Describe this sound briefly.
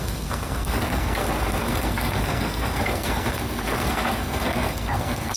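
Steady rain pattering in the woods.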